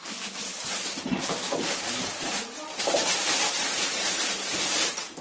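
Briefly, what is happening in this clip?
Clear plastic packaging bag crinkling and rustling as it is worked off a plastic pet-feeder bowl, with a few light knocks of hard plastic parts on the table.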